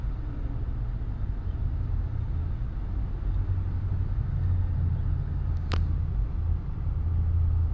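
Steady low rumble inside a car cabin, with one sharp click about five and a half seconds in.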